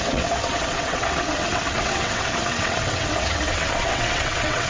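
Battered fish fillets deep-frying in a pan of hot oil: a steady sizzle of bubbling oil with small crackles.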